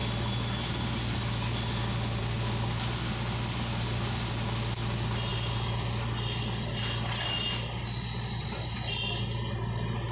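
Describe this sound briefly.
JCB 3DX backhoe loader's diesel engine running steadily while the backhoe arm digs.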